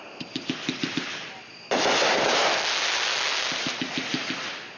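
A 42-shot consumer fireworks cake (Boomwow 'I Love America') firing. A run of rapid crackling pops comes first. About two seconds in there is a sudden loud bang that rings out and fades over a couple of seconds, then another run of crackling pops, and a fresh bang right at the end.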